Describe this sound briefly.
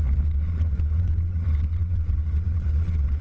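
Christen Eagle biplane's piston engine and propeller running steadily at low power as the aircraft taxis on the ground, a deep, even drone heard from inside the cockpit.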